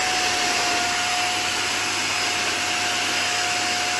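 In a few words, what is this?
vacuum cleaner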